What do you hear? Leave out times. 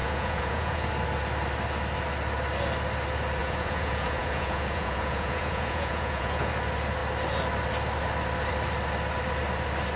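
Cabin drone of a 1992 Stewart & Stevenson Apollo T-40 bus cruising at steady freeway speed: its Detroit Diesel Series 50 EGR four-cylinder diesel runs with a deep hum and a faint whine held at even pitch, over road and wind noise.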